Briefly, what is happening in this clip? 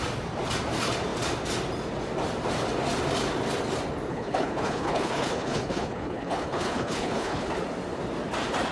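Budd R32 subway train running out of the station, its wheels clattering over the rail joints with a rushing noise that fades as it goes.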